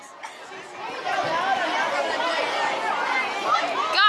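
Lunchroom chatter: many children talking at once in a school cafeteria, a jumble of overlapping voices that grows fuller about a second in.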